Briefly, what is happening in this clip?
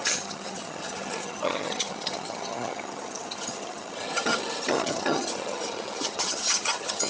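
Knife cutting apart a rack of wild boar ribs on a wooden cutting board: scattered knocks and clicks of the blade against bone and board, with clinks of metal kitchenware.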